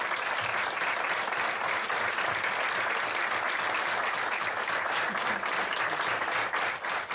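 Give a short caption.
Loud, sustained applause from a roomful of people clapping, starting abruptly.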